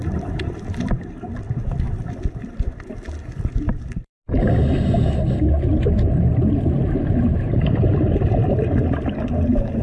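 Scuba regulator breathing heard through an underwater camera housing: exhaled bubbles gurgling, with a breath drawn through the regulator as a hiss near the end. The sound cuts out for a moment about four seconds in.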